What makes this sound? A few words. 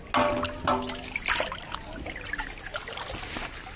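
metal basin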